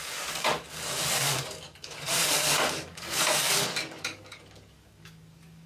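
Knitting machine carriage being pushed back and forth across the needle bed to knit rows: a rasping, clattering slide with sharp clicks. It comes in three loud sweeps over the first four seconds, then dies away.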